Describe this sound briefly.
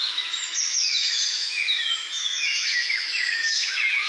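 Dense chorus of songbirds: many overlapping chirps and trills.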